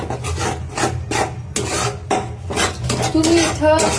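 Steel spatula scraping and stirring a thick masala paste around a metal kadhai, in quick repeated strokes two or three a second.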